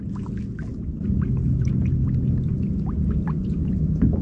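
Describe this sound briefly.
Small water ticks and lapping against a boat hull over a low steady hum.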